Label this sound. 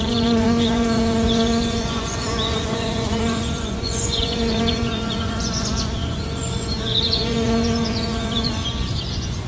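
insect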